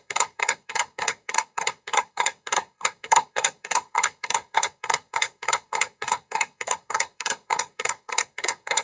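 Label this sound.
ticking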